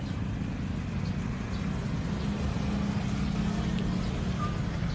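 Engine and road noise of a moving vehicle, a steady low rumble, with the engine note growing louder around the middle.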